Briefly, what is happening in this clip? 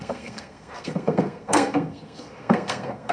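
A wooden door pulled shut by its lever handle.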